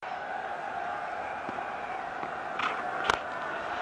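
Steady hum of a stadium crowd, with a single sharp crack a little after three seconds in: a cricket bat striking the ball.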